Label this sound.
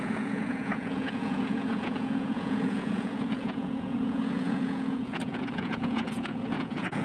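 excavator engine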